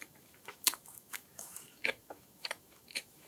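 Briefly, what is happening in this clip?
Close-miked chewing of crisp croffle, the croissant dough pressed in a waffle iron: many short crunches and crackles, with wet mouth clicks from the cream.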